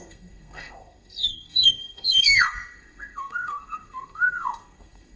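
Common hill myna whistling: short high whistle notes, then a loud whistle sweeping steeply down, then a lower wavering whistle lasting about two seconds.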